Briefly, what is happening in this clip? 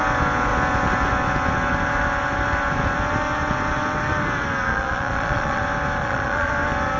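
Small quadcopter drone's electric motors and propellers whining steadily, the pitch wavering up and down as it manoeuvres.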